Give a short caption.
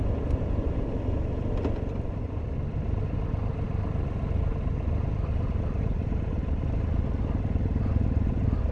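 Triumph Tiger Explorer 1200's three-cylinder engine running under way, with a low rumble.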